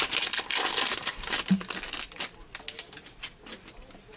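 Wrapper of a 2020-21 Panini Chronicles basketball card pack crinkling and tearing as it is ripped open by hand, loudest in the first second. This is followed by softer rustles and light clicks as the cards are slid out.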